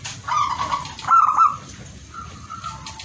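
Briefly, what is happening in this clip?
Zebra dove (perkutut) cooing.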